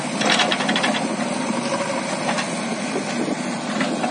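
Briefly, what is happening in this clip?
Diesel engines of a JCB backhoe loader and a Swaraj tractor running steadily while the backhoe digs and loads soil into the tractor's trolley. A few sharp knocks come through.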